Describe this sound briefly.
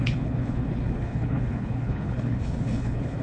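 Steady low hum inside a Shinkansen car standing at a station.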